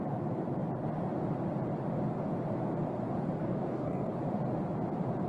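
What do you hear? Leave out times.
Jet airliner cabin noise in cruise: the steady, even rumble and rush of the engines and airflow heard from a passenger seat, unchanging throughout.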